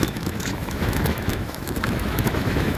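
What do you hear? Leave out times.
Wind buffeting the microphone, a loud uneven low rumble throughout. Scattered faint clicks and a few brief high pips sound over it.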